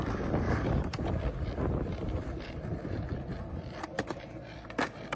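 Skateboard wheels rolling over asphalt and concrete with a steady rumble. Near the end come a few sharp clacks from the board.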